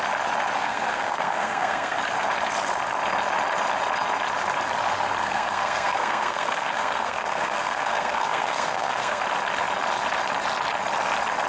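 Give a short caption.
Broth boiling hard in a stainless steel saucepan, a steady bubbling hiss.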